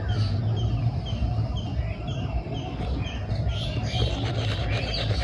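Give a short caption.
Several birds chirping and calling at dawn over a marshy lake, short calls overlapping throughout.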